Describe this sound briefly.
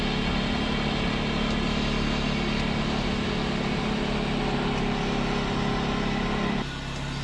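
A CF Moto 625 quad's single-cylinder engine runs at a steady pace on a gravel track.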